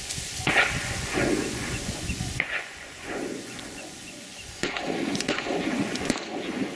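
Shotgun shots at a flock of incoming ducks: about six sharp cracks, three of them in quick succession a little under a second apart about five to six and a half seconds in.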